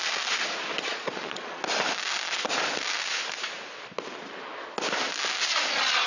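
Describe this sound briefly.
Miracle Fireworks 'Hooligan' 18-shot fireworks cake firing: a rapid, continuous run of shots and bursts with dense crackling, going on for nearly half a minute.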